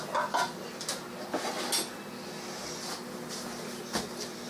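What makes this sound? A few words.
kitchenware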